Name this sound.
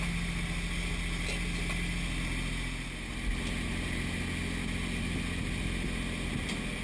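boat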